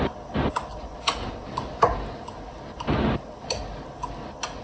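A metal fork scraping and clicking against a ceramic bowl while mashing potatoes, in irregular short strokes and taps.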